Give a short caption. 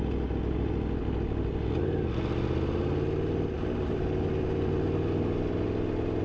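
Aprilia RSV4's V4 engine running through an SC-Project full-system exhaust, heard from on board while riding. The engine pitch mostly drifts gently as the bike cruises.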